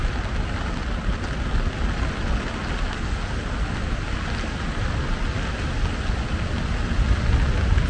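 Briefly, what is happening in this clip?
Steady rain falling on an umbrella overhead and on wet paving, an even hiss with a low rumble underneath.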